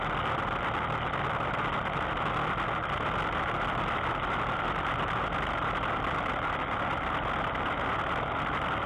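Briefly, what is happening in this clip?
Small engine on a motorized bicycle starting abruptly and running at idle with several short surges.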